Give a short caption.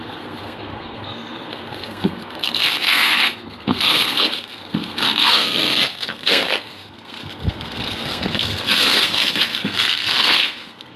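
Plastic wrap crinkling and rustling around a cardboard parcel as it is handled and pulled off, in irregular bursts.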